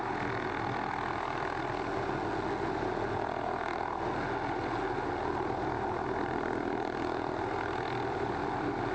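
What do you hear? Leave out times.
MD 500-series turbine helicopter hovering close by: steady rotor and engine noise that holds even throughout.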